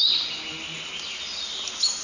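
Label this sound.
red-breasted flycatcher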